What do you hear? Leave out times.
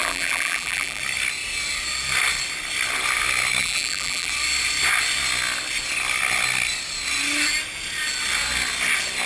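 Radio-controlled model helicopter flying overhead, its motor and rotor whine rising and falling as it manoeuvres.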